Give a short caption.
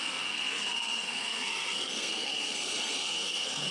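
Handheld gas torch flame hissing steadily as it heats a copper pipe fitting for soldering.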